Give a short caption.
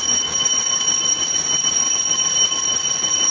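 Altar bell ringing with a steady, high, sustained tone, marking the elevation at the consecration of the Mass.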